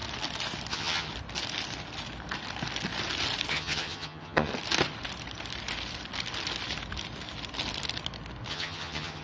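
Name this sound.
plastic packaging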